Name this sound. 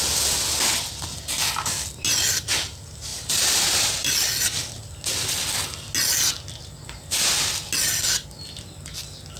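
cooking utensils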